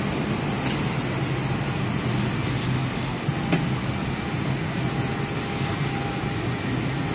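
Steady low hum of an Airbus A321 cabin's air-conditioning running in the empty airliner, with a couple of faint clicks.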